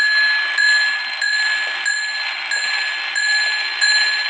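Antique German shield (wag-on-the-wall) clock movement striking on its bell: the hammer hits the bell about every two-thirds of a second, and each blow rings on into the next. The strike was set off by moving the hands, which do not yet line up with the strike on the hour.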